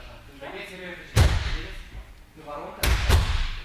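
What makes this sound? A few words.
mat slap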